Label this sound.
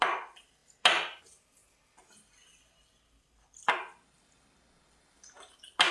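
spoon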